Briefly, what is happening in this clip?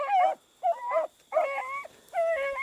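A pack of beagles baying as they run a rabbit's track.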